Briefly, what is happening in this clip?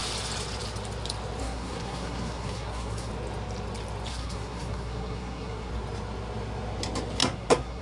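Beef cubes sizzling in a hot cast-iron skillet as beef broth is poured in from a carton.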